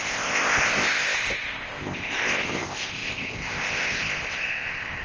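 Surf washing onto the shore, swelling in a few surges, with wind buffeting the microphone.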